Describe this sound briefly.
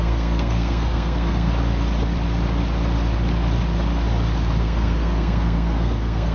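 Outboard motor of a coaching launch running steadily at cruising speed, with wind rushing over the microphone.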